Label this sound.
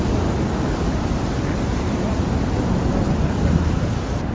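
rushing air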